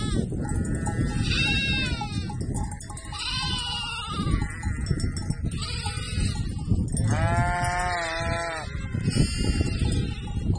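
Sheep and lambs bleating: a run of short, high, overlapping calls, with one longer, lower bleat about seven seconds in.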